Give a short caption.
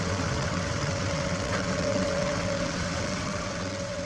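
Diesel engines of a Komatsu PC200 excavator and a Toyota Dyna dump truck running steadily as the excavator loads the truck, with a steady mid-pitched tone over the engine hum and a couple of sharp knocks.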